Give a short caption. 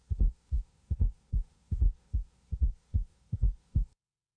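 Recorded heart sounds.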